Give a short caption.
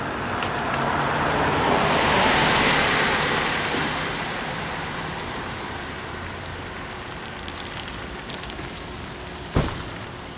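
A car passes close by on the street.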